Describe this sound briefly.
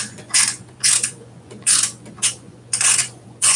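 Socket ratchet wrench clicking in short back-strokes while a bolt at the e-bike's handlebars is tightened.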